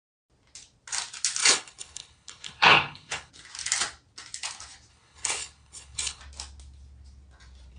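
Foil booster-pack wrapper of a Pokémon card pack crinkling and being torn open by hand, with one sharp, loud tear about three seconds in and more crinkling as the cards are slid out.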